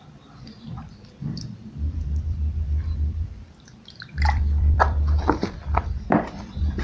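Low rumble of a phone being handled, then a quick series of sharp clicks and crackles over the last three seconds as a hand works in a thin plastic tray of water and algae, the loudest about five and a half seconds in.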